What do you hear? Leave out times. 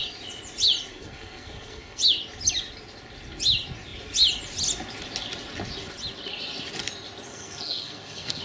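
A garden bird calling over and over.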